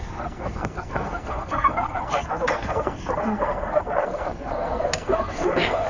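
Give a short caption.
A group of guinea pigs, adults and pups, making a dense run of short squeaks and chirps, with scattered sharp clicks.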